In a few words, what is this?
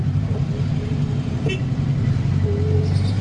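vehicle engine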